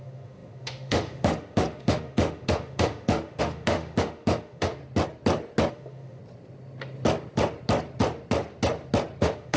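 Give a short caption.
Metal meat-tenderizing mallet pounding raw beef ribs on a plastic cutting board, tenderizing the meat.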